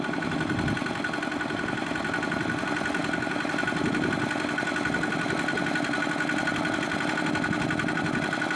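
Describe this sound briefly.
Single-cylinder diesel engine of a two-wheel walking tractor chugging steadily as it pulls a trailer loaded with sacks of rice.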